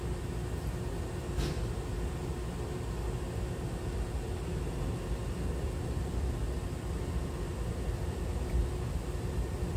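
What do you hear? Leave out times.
Steady low hum of a Hankyu 6000-series commuter train standing at the platform with its doors open.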